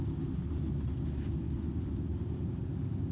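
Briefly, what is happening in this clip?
Renault heavy truck's engine and road noise heard inside the cab while driving: a steady low drone.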